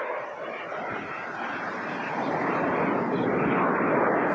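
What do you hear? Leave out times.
Jet noise from a Panavia Tornado's twin RB199 turbofans.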